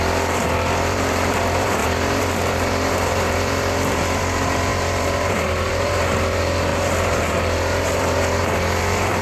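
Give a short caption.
Honda GX35 four-stroke brush cutter engine running steadily at working speed while cutting grass, its pitch wavering slightly.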